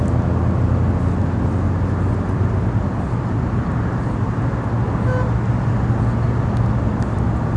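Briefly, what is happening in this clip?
Low, steady hum of a motor vehicle engine running.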